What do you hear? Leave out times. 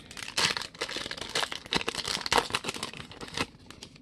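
Foil wrapper of a baseball card pack being torn open and crumpled by hand.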